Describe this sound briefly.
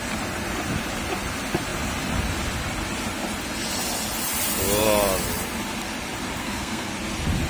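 Electric shallot-seed sieve running, its cage rattling a load of small shallot bulbs with a steady rumbling clatter.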